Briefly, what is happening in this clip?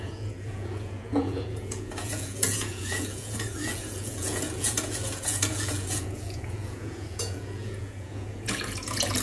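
Wire whisk beating thinned curd in a stainless steel bowl: light, irregular clicks and scrapes of the whisk wires against the metal, over a steady low hum.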